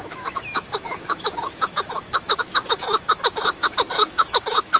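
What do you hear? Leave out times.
Chukar partridge calling.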